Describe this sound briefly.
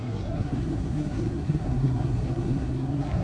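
A loud, steady low rumble with several droning tones held through it, like heavy rail machinery.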